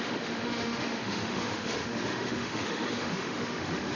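Freight train of tank cars and covered coil cars rolling past, a steady rumble of steel wheels on rail with scattered clicks as the wheels cross rail joints.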